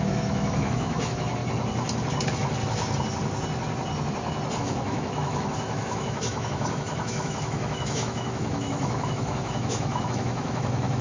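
Steady mechanical background drone with occasional light metallic clicks and taps of hand tools working on a stripped scooter's frame and engine, and a quick run of ticks near the end.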